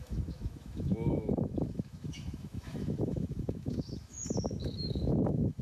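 Wind and rain noise rumbling unevenly on a phone microphone at a motorway roadside, with a brief high squeak about four and a half seconds in.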